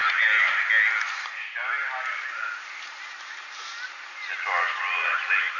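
Speech: course commentary calling riders over a radio, thin and lacking low end, with a quieter lull in the middle.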